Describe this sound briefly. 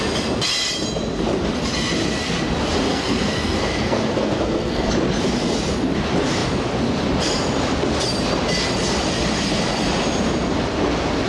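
Autorack freight cars of a Union Pacific train rolling past close by: a loud, steady rumble of steel wheels on rail, with high wheel squeal coming and going.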